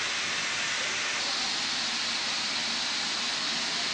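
Natural gas escaping under pressure from a ruptured underground gas pipe, a loud steady hiss. About one and a half seconds in, the hiss turns higher.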